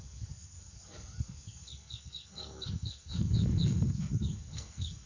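Duckling peeping: a quick run of short, falling high peeps, about four a second, starting about one and a half seconds in. A loud low rumble on the microphone comes in about halfway through.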